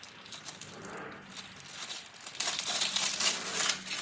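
Clear plastic packaging bag crinkling as it is handled and a mounting bracket is pulled out. It is faint with scattered crackles at first, then louder and denser from a little past halfway.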